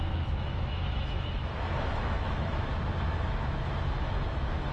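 Steady rumble and rushing noise of the ONCF RGV 2N2 'Al Boraq' double-deck high-speed train running at around 320 km/h, heard inside the passenger car. A faint high whine sits over it for the first second or two.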